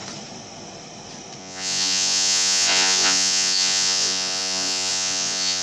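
Crêpe preparation sizzling in a hot copper pan over a tableside burner, starting suddenly about one and a half seconds in and going on steadily, with a few clinks of the utensil against the pan.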